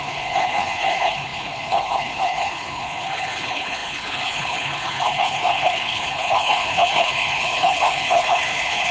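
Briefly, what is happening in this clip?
A battery-powered plastic toy train running round its plastic track, with a steady whirring hiss and rhythmic chugging pulses.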